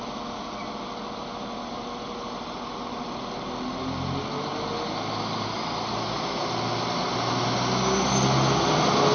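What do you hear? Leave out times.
Class 195 diesel multiple unit arriving and slowing, getting louder as it nears, with a steady high-pitched squeal from its brakes or wheels. After a sudden break, its underfloor diesel engines rev up and get louder as the train pulls away.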